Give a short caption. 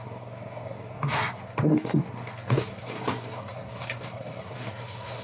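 A sealed trading-card box and its foil-wrapped pack being opened by hand: wrapper tearing and crinkling, with a few sharp knocks as the box and cards are set down on the table.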